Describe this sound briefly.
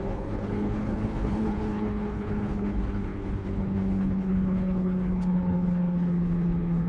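Turbocharged Mazda Miata's four-cylinder engine heard from inside the cabin while driving.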